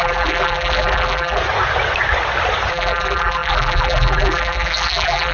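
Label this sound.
creek water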